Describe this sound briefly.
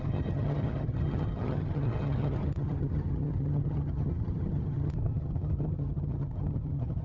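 Strong sea wind buffeting the microphone, a loud steady rumble. Faint steady whistling tones at a few pitches come and go in two stretches.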